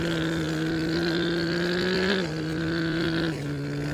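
A steady, low imitation truck-engine drone for a toy dump truck climbing a dirt slope, its pitch dipping slightly about halfway through and again near the end.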